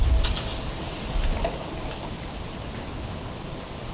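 A metal jar lifter clinks once against a hot canning jar inside an open pressure canner about half a second in, with a fainter tick a second later, over a steady background hiss.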